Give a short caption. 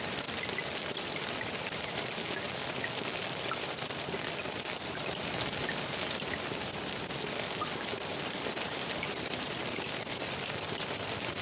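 Rain falling on a garden pond: a steady hiss with many sharp drip-like ticks of drops striking the water surface.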